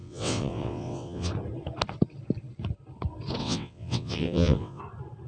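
Hot oil sizzling and crackling around a gram-flour-coated potato naan deep-frying in a pan, with irregular sharp pops. The first side is frying until golden.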